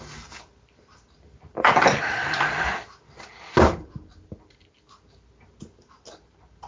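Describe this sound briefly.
Brass clock movement being handled and worked with a tool during disassembly.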